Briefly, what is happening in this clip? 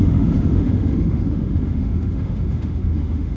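Cabin noise of a jet airliner taxiing after landing.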